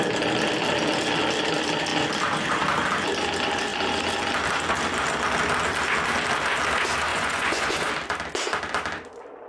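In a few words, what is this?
marbles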